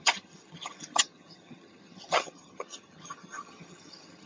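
Light handling of paper and chipboard pieces: scattered soft taps and paper rustles, with three sharper clicks about a second apart.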